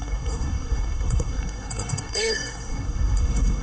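Computer mouse clicks and key taps over a steady low hum, with one short pitched tone about two and a half seconds in, the loudest sound.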